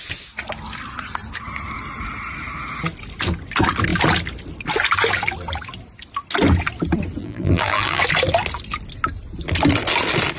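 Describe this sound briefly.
Water sloshing and splashing as hands work in a plastic tub of water, peeling open a soaked surprise egg.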